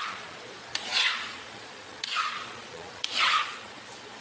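Mop swished across a wet tiled floor to push away rainwater, about one stroke a second. Each stroke is a short swish that opens with a light tap.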